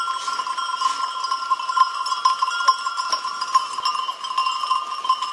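Many bells on a walking flock of sheep jangle together in a continuous ringing wash, with frequent small clinks as the animals move.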